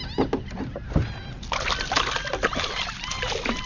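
A hooked speckled trout splashing and thrashing at the water's surface beside a kayak as it is brought to the net, with the splashing growing loud about one and a half seconds in. Birds call over it in quick repeated chirps.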